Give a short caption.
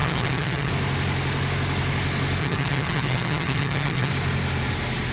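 Piper Cherokee's piston engine and propeller running steadily at low power while the aircraft moves on the ground, heard muffled from inside the pilot's headset ear cup.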